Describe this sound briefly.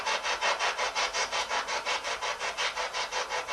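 Spirit box radio sweeping through stations.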